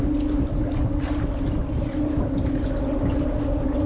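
A steady engine drone holding one low pitch, over a low rumble of wind and water, with a few faint clicks.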